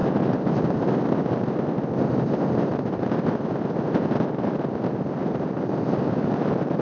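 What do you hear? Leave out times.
Wind rushing over a cellphone's microphone on a moving motorcycle: a steady, loud rumbling rush.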